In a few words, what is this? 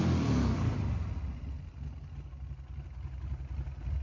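motorcycle engine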